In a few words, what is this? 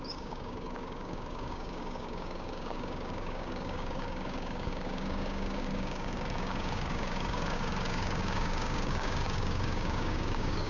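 car engine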